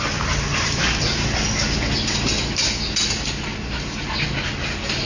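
American bully puppies playing and scuffling on a concrete floor, with a few sharp clicks about halfway through and another near the end.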